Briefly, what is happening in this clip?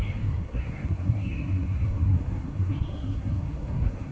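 Evening outdoor ambience with birds chirping in short sweeping calls.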